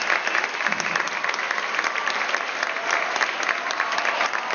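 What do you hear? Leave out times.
Large crowd of students applauding steadily in a school gymnasium, a dense continuous patter of many hands clapping.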